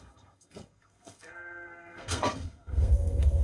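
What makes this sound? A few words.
wood fire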